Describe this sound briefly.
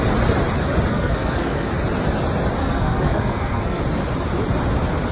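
Steady rush of fast, turbulent water, foam-flecked and churning.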